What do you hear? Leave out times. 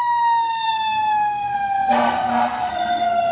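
Fire engine siren winding up.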